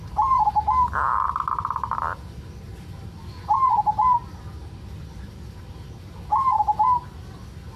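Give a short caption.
Male zebra dove (perkutut) calling.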